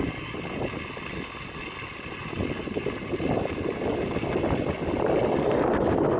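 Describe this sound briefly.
Wind buffeting the microphone in irregular gusts.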